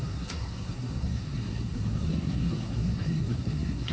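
A steady low rumble, with one sharp click about half a second in.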